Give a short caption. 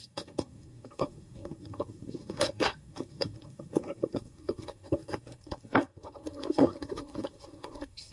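Metal knife and flat tool prying and scraping at the back panel of a wooden speaker cabinet whose screws are stripped: irregular clicks, knocks and scrapes as the panel is worked loose.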